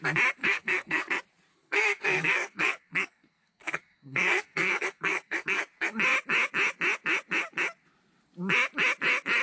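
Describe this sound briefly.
Duck call blown in a long run of rapid, evenly spaced quacking notes.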